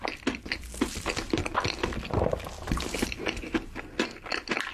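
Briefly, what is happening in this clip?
Chewing and eating sounds of chocolate layer cake, a dense run of small clicks and wet smacks, with wooden chopsticks cutting into the soft cake.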